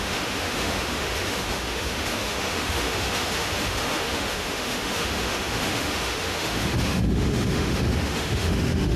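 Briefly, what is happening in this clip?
Steady rain falling on puddled ground.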